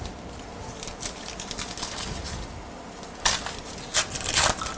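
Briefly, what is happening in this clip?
A Diamond Kings baseball card pack's wrapper being torn open and crinkled by hand, in quiet crackling rustles.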